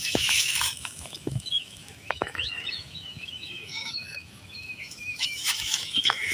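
A sharp click right at the start, then faint rustling and scattered small clicks of hands handling something small over grass, with faint high chirps in the background.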